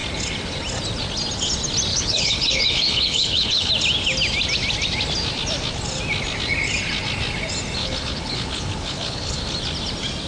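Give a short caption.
Several songbirds singing at once in a spring chorus.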